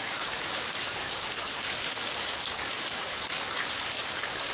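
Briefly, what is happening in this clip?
Steady rain falling: an even hiss of rain with many separate drops hitting close by, no thunder.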